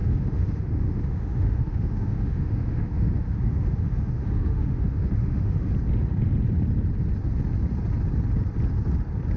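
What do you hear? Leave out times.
Honda CRF1100L Africa Twin's parallel-twin engine running steadily under way, heard with a low rumble of road and wind noise on the bike-mounted action camera's microphone.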